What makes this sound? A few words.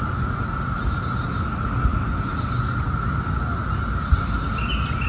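cicadas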